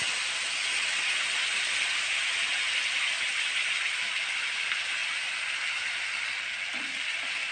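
Wet banana-peel paste sizzling in hot oil in a nonstick frying pan, a loud, steady hiss that eases a little over the seconds as the paste starts to fry.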